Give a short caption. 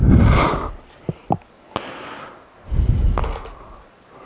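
Hard plastic shop-vac accessory parts handled and turned over, giving a few sharp clicks and knocks, with several breaths and sighs close to the microphone in between.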